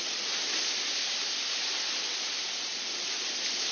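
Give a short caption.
Sea surf breaking into white foam.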